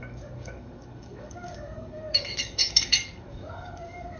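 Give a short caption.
Steel parts, bolts and an adjustable wrench clinking and knocking as a sweep is bolted onto an S-tine. The clicks are scattered and sharp.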